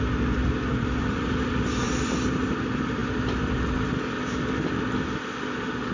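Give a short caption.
Case CX130D long reach excavator's diesel engine running steadily under hydraulic load while digging.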